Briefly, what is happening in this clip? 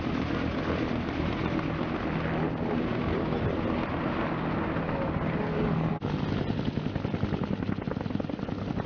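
Bell AH-1Z Viper attack helicopter flying low, its rotor beating in a fast, steady chop over the engine noise. The sound breaks off suddenly and picks up again a few times.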